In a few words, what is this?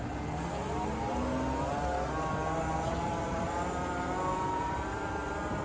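tractor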